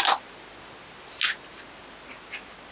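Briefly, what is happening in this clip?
Plastic pens and highlighters handled close up: scattered clicks and taps, with stretches of rustling as they are picked up, turned over and set down, in irregular clusters.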